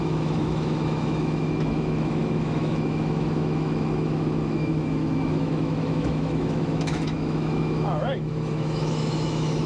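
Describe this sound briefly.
Edmiston hydraulic sawmill running steadily, its power unit holding an even hum under the spinning circular head saw.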